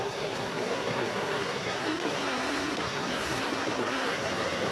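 Steady rush of flowing stream water, with a few faint ticks scattered through it.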